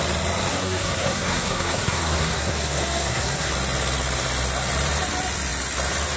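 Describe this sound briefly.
Tractor diesel engine running hard under heavy load, straining against an overloaded sugarcane trolley that it cannot pull up a ramp.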